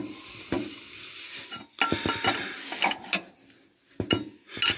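Open-end wrench clinking against steel as the already loosened nut on the fan-drive shaft of a K-704TU tractor is turned off: irregular metallic clinks and taps, bunched together about halfway through and again near the end.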